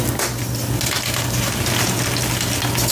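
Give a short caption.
Dyed gym chalk blocks being crushed by hand: a dense, continuous crunching and crackling as the blocks break into chunks and powder. A low steady hum runs underneath.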